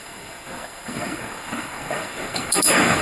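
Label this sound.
click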